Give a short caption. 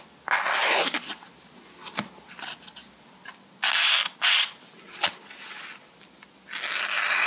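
Razor blade scraping along the edge of a guitar pickguard to round it off: about fifteen scraping strokes of varying length.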